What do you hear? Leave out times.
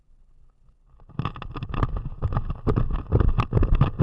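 A vest-mounted action camera rattling and knocking in its mount as the dog carrying it runs, a rapid jolting clatter with the footfalls.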